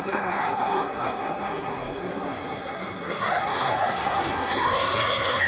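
High-pitched whine of a large 12S electric RC catamaran's motor and propeller running on the water, climbing in pitch as the boat speeds up from about three and a half seconds in, then dropping just before the end.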